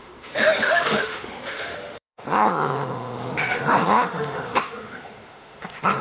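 A cat growling and yowling in several drawn-out calls after a sudden cut about one and a half seconds in. Before the cut, about a second and a half of a louder, different sound.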